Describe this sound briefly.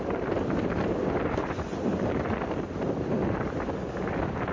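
Heavy wind buffeting the microphone aboard a moving motorboat, over the rush of choppy water along the hull, with the noise surging and easing in gusts.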